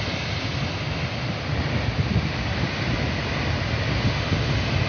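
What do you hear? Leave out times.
Rough surf breaking and washing over a rocky boulder shore, a steady rushing roar of foaming water, with wind buffeting the microphone in a low rumble.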